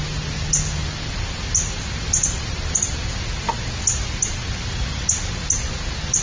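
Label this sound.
bird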